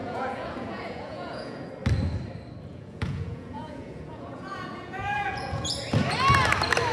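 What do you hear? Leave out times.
Basketball game on a hardwood gym floor: the ball bouncing, with voices calling out in the large hall.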